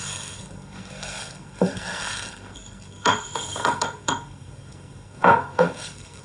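Dry rice poured from a plastic jug into small glass cups with a soft hiss, then a series of clinks and knocks as the glasses are handled and set down on the table, a few with a brief glassy ring.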